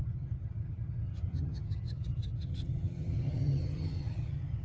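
A car engine rumbling low and steady as the car drives slowly past at low revs. A quick run of high clicks comes about one and a half seconds in.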